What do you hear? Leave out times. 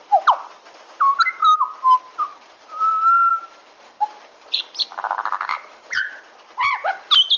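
Pied butcherbird singing: a long run of clear whistled notes, many sliding up or down in pitch, in short varied phrases with brief gaps between them.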